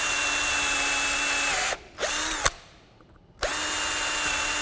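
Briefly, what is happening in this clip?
Cordless drill spinning a stepped drill bit, enlarging a hole in the e-scooter's rear frame.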